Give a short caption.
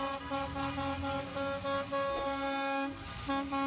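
School bus horns honking in long held blasts.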